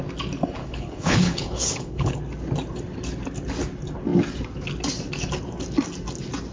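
Close-miked eating sounds: chewing and biting of food, with wet smacks and clicks and one louder burst about one and a half seconds in.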